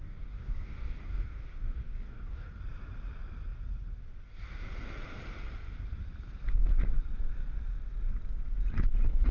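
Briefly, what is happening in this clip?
Small ocean surf breaking and washing up the sand, a steady hiss.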